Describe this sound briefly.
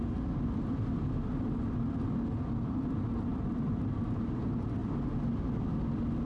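Car driving at a steady speed: a constant drone of engine and road noise with a steady low hum.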